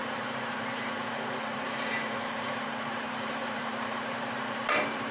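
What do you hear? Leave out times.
A steady low hum with sharp knocks.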